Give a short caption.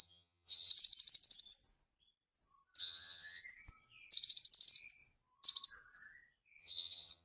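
Van Hasselt's sunbird (kolibri ninja) singing.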